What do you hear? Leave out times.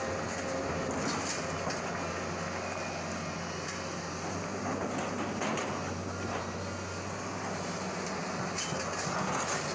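SANY SY210 hydraulic excavator's diesel engine running steadily under load, with a constant low hum. The bucket grinds and breaks rock at intervals, making a few louder scraping bursts.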